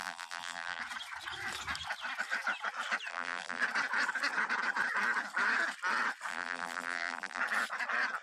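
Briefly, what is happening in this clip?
A flock of domestic ducks quacking continuously, many calls overlapping.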